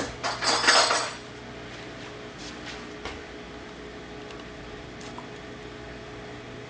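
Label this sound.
cutlery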